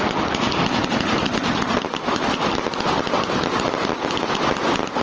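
Xplode CNY305 'Smile From Hell' firework cake firing: a dense, rapid crackle of many sharp pops a second, mixed with heavier bangs as its shots burst overhead.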